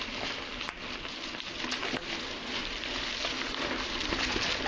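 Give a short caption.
Mountain bike tyres rolling over dry fallen leaves on forest singletrack.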